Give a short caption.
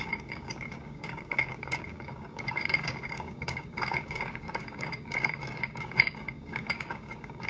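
Bar spoon stirring a few ice cubes in a glass mixing glass: continuous light clinking and rattling of ice and spoon against the glass, which rings with each tap. The cocktail is being stirred to chill it.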